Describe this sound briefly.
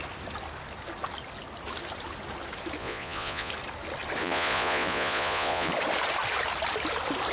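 Seawater pouring in a thin trickle from a metal bucket through a plastic funnel into a glass bottle, over small waves washing on the stones that swell louder now and then.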